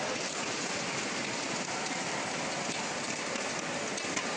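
Water polo players swimming hard across the pool, a dense, steady crackle of splashing water echoing in the pool hall.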